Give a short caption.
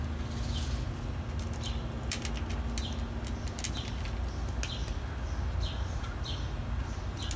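A cat crunching dry kibble, with irregular sharp crunches.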